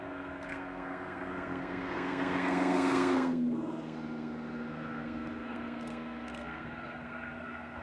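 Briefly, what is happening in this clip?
Airbus A320's jet engines at taxi power: a steady hum with a high whine.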